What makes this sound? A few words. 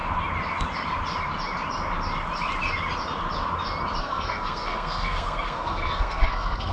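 birds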